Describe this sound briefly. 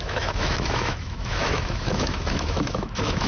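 Plastic bags, cardboard and other rubbish rustling, crinkling and crackling as hands dig through a full bin, with many small knocks and clatters.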